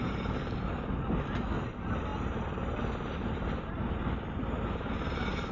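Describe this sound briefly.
A fishing boat's engine runs steadily with a rapid, even pulsing.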